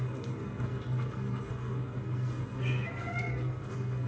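A domestic cat meowing once, a single rising-then-falling call about three seconds in, over a steady low hum.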